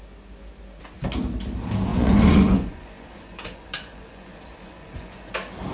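A bathroom door being handled. A scraping rumble lasts about a second and a half, then several sharp clicks and a knock come from the door and its latch.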